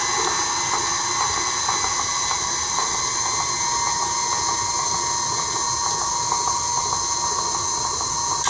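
KitchenAid Artisan stand mixer running at medium speed, its motor giving a steady whine as the flat beater mixes streusel in a glass bowl. Near the end there is a click and the motor begins to wind down.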